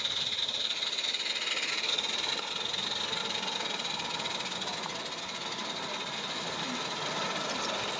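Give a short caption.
Voices of people talking in the background over the running of a small live-steam garden railway locomotive on 32 mm gauge track.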